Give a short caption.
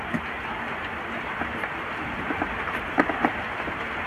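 Handling noise of fingers pressing electrical tape onto an LED bulb's aluminium LED board: scattered faint clicks and taps over a steady low hiss.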